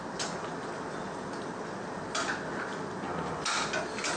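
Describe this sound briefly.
Perforated metal ladle knocking and scraping against a metal pot while a meat curry is stirred: a scattering of short, sharp clicks and taps at irregular intervals.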